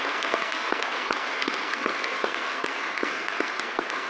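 Audience applause, with one person's steady claps close to the microphone standing out at about two and a half claps a second.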